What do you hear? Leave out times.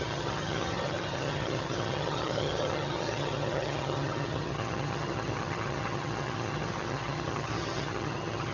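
Bench belt sander running with a steady motor hum while a wooden canoe paddle shaft is pressed against its 60-grit belt to ease the edges.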